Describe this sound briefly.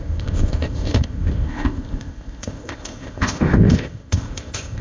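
Camera handling noise: rubbing, knocks and clicks as the camera is carried and set down low inside a steel dumpster, ending in a quick run of sharp clicks.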